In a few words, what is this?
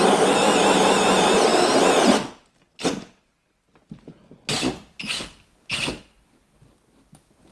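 drill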